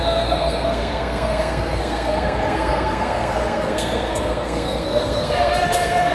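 Basketball game on a hardwood court in a large echoing hall: balls bouncing and a few sharp knocks over steady crowd chatter.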